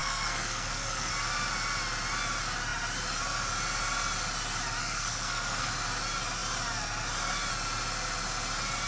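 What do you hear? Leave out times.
A machine's engine running steadily.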